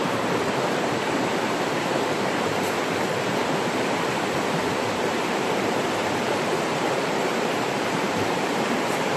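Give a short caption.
River water rushing past, a constant, even noise.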